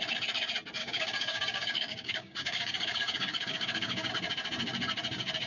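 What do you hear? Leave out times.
Junior hacksaw cutting through a brass tube set in a wooden knife handle.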